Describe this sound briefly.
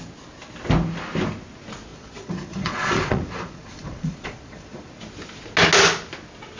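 Plastic and metal parts of a Ninja blender being handled on a countertop: scattered clicks and knocks.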